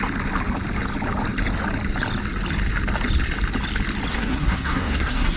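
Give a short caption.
Water trickling and lapping against the hull of a small boat, a steady low wash.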